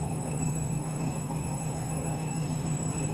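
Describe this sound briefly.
Candy Grand'O Vita front-loading washing machine running in its final 400 rpm spin stage with a duvet load: a steady motor hum with a fine even pulsing from the turning drum.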